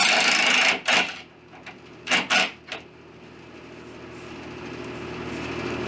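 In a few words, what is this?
cordless drill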